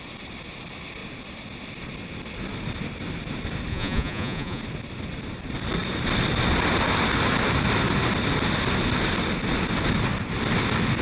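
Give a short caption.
Ocean surf and shore wash heard from a GoPro set at the waterline, muffled by its waterproof housing.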